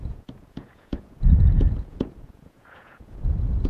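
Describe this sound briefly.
A run of short, sharp clicks as buttons are pressed to key in a sum on a calculator, over low, muffled voices in the room that come and go several times.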